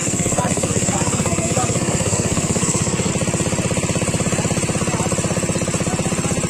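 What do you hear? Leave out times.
Small engine running steadily at a constant speed with a fast, even beat, as of a pump engine draining the pond.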